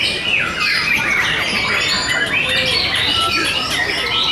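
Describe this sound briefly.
Many caged canaries singing at once: a dense, continuous chorus of overlapping trills and chirps.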